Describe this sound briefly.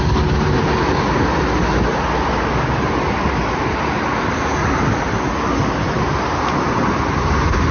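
Road traffic: vehicles passing one after another, each swelling and fading. The loudest pass.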